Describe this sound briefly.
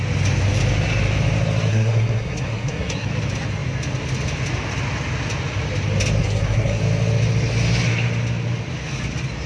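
Jeepney engine running, heard from inside the open-sided passenger cab as it drives through town.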